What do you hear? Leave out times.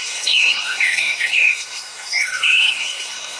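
Birdsong: several birds chirping and whistling in short, quick phrases with rising and falling notes, over a faint steady background hiss.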